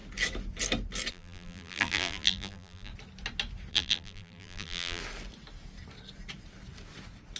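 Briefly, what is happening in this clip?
Hand tools and metal parts being worked on a scooter's rear wheel assembly: irregular sharp clicks, scrapes and rubbing, with no steady rhythm.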